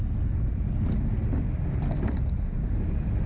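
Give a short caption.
Steady low rumble of a DN iceboat's runners sliding fast over lake ice, mixed with wind on the microphone.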